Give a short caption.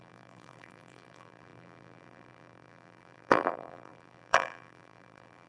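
Milk poured into crepe batter in a stainless steel mixing bowl, a faint trickle.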